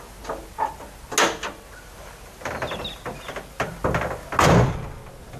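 Nissan GQ Patrol's steel bonnet, fitted with a bonnet protector, being lowered and slammed shut: a sharp knock about a second in, some light rattling, then one loud slam near the end as it latches.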